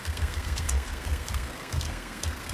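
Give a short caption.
Typing on a computer keyboard: irregular keystroke clicks, some with a dull low knock.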